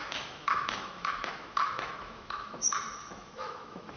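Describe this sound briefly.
Celluloid-type table tennis ball clicking.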